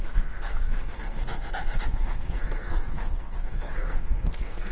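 A Boston Terrier panting, catching its breath after running and playing.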